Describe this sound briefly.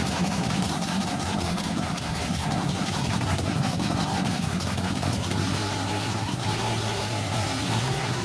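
Big lifted Chevy mud truck's engine running loudly at idle, a steady deep rumble.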